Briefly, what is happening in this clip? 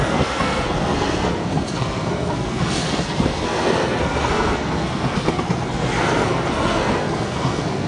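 Freight train of bogie oil tank wagons rolling past close by: steady rumble of steel wheels on rail with rhythmic clickety-clack and now and then a short wheel squeal.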